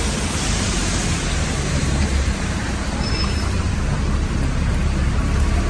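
Steady hiss of a rain-soaked town street, with a low rumble of traffic underneath.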